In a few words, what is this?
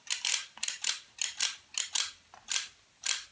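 relay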